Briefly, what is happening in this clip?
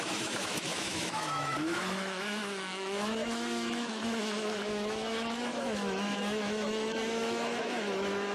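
A small rally hatchback's engine is revved hard at speed. Its pitch climbs through each gear and falls at each shift or lift-off.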